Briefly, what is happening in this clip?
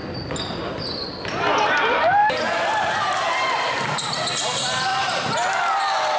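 Live audio of a basketball game in a gym: the ball bouncing on the hardwood court under the shouts and calls of spectators and players, with a reverberant hall sound.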